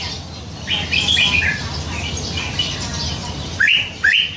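Red-whiskered bulbul singing: a short rising note, a warbled phrase about a second in, then two quick upward-sweeping notes near the end.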